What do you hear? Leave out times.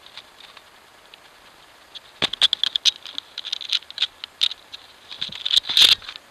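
Squirrel claws scrabbling and tapping on bark right at the camera: a few faint ticks.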